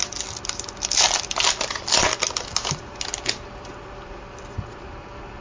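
A trading-card pack wrapper being torn open and crinkled by hand, a run of short crackles and rips that is loudest about one and a half seconds in and stops a little past the middle.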